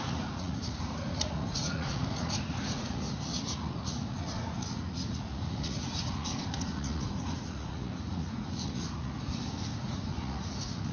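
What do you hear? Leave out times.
Folded paper units of a 3D origami model rustling and clicking as they are handled and pressed together, in scattered clusters of quick, crisp ticks, over a steady low hum.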